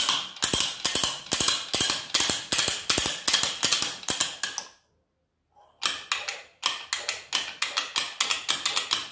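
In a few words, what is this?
ratchet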